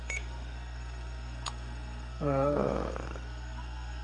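IBM AT computer running with a steady low hum from its fan and spinning hard drive. Two keyboard clicks come in the first two seconds. About halfway through there is a short wavering voiced sound, like a brief hummed 'hmm'.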